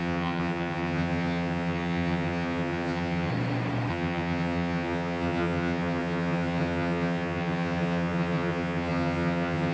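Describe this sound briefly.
Steady machinery hum: a low drone under an even rushing hiss, unchanging throughout.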